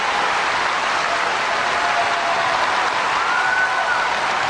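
Large theatre audience applauding steadily at a curtain call, with a brief held high call or whistle rising above the clapping about three seconds in.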